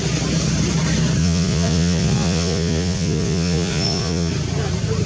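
A motor vehicle's low rumble, swelling through the middle and easing again, as it passes close by, with indistinct voices in the background.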